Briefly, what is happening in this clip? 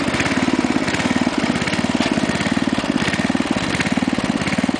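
The 5 hp Briggs & Stratton single-cylinder engine of a 1991 Sears Craftsman tiller running steadily, still warming up after a cold start.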